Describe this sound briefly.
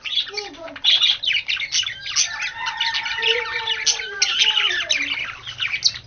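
A flock of budgerigars chattering.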